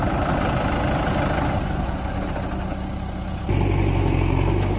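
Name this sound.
tractor engine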